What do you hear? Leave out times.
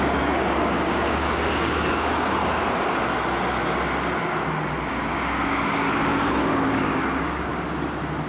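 Busy road traffic: heavy diesel trucks, cars and motorcycles passing, with horn toots.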